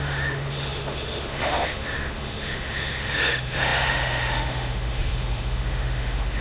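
Birds chirping in the riverside trees: a string of short, arched chirps repeated every half second or so, over a steady low hum.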